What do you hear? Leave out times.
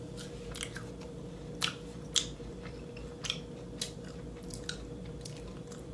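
A person chewing a bite of a KitKat wafer bar with the mouth, making faint wet lip-smacking clicks at an irregular pace.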